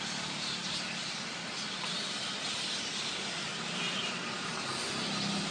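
Steady low hum of road traffic or an engine, with faint scattered high squeaks and one sharp click about one and a half seconds in.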